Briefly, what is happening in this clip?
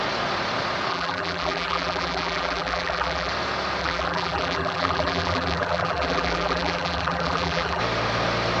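A heavy truck's diesel engine runs, its low pitch shifting a couple of times as it manoeuvres, over a steady hiss.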